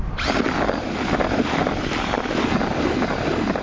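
Cordless drill spinning a whisk mixer through wet groundbait in a plastic bucket, starting about half a second in and running steadily. The bait is being mixed to work in dry crumb from the bottom of the bucket.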